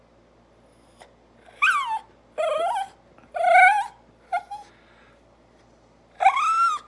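Small shaggy dog vocalizing in a series of about six high, whining calls that slide up and down in pitch, in two bursts, begging its owner for bacon and attention.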